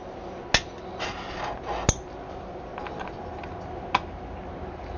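Small metal hand tools clicking and scraping against a laptop's aluminium bottom case: three sharp knocks, with light scraping between the first two.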